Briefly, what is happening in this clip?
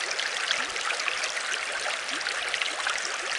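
Aquarium bubbling: a steady stream of small bubbles in water, many tiny pops over an even fizz.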